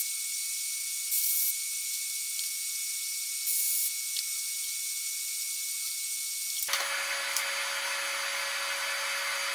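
Steady high-pitched hiss with three short, louder bursts of hiss in the first half; the background changes abruptly about six and a half seconds in.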